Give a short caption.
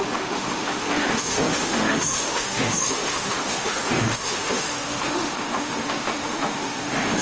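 RJE Magellan LD automatic corrugated boxmaker running: a steady mechanical hiss and clatter.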